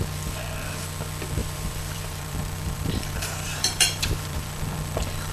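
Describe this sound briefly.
A fork clicking and clinking against a plate while noodles are being eaten.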